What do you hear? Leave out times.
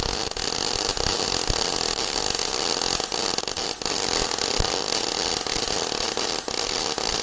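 MIG welding arc from a Weldinger MEW 201 SYN ECO multiprocess inverter welder running solid wire with shielding gas, laying a bead on steel.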